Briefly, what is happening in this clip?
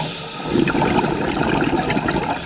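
Underwater sound of a scuba diver breathing through a regulator.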